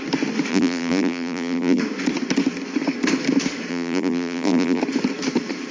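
Computer keyboard keys clicking in an irregular run of keystrokes while someone types, over a steady low hum.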